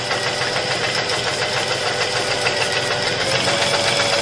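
New Home Janome 641 sewing machine stitching through fabric at a steady fast speed, its needle mechanism running with a rapid, even rhythm.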